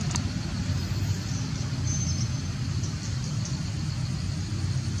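Steady low outdoor rumble, with a few faint high clicks shortly after the start.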